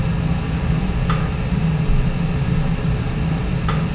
Rijeka, Croatia, LPG flow - LPG flow
PrimoMic EM172 -> Sony PCM-D50